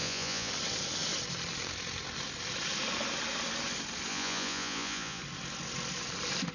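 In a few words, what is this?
surface cleaner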